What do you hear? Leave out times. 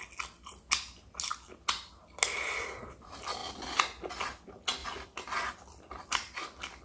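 Close-miked chewing of shrimp fried rice: many small irregular crunches and wet mouth clicks. A spoon scrapes and clicks against the frying pan as more rice is scooped.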